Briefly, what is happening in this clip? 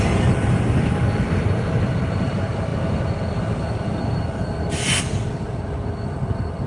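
Union Pacific freight train passing close by.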